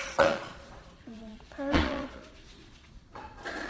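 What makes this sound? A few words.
tabletop knock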